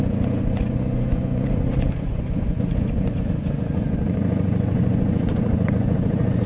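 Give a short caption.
Motorcycle engine running steadily at low speed as the bike is ridden, with scattered light ticks and rattles.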